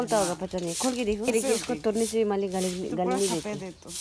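A woman's voice making drawn-out, wavering sounds with no clear words, holding some tones for nearly a second. Short bursts of high hiss come about every second and a half.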